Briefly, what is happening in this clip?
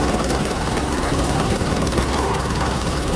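Helicopter's engine and rotor running steadily while it sits on the ground.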